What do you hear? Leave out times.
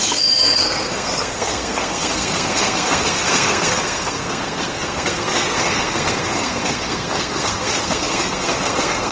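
Canadian Pacific freight train's tank cars and covered hoppers rolling past, wheels clicking over the rail joints.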